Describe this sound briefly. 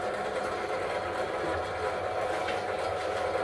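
Benchtop drill press running steadily, with a constant motor whine, while a 10 mm bit is fed through stacked wooden boards to drill dowel holes.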